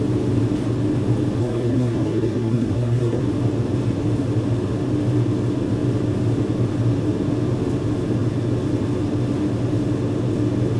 Sound effects > Other mechanisms, engines, machines
Domestic boiler firing up
A domestic floor-heating oil system boiler ignites, runs, and stops when the cycle is complete, and the water starts circulating beneath ceramic floor tiles. The boiler fan kicks in once the fuel starts burning in the chamber.
boiler, ignition, running, starting